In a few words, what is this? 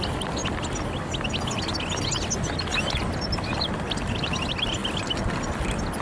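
goldfinch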